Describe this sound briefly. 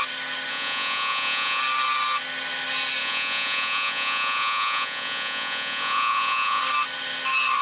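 Wood lathe running with a steady motor hum while a wide flat chisel cuts an oak spoon handle, making a rough scraping hiss that comes and goes as the tool is worked along the spinning wood.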